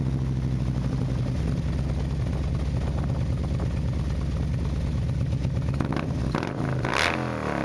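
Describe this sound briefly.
2009 Harley-Davidson CVO Road Glide's Screaming Eagle Twin Cam 110 V-twin running through a CFR exhaust with a Fullsac X-pipe.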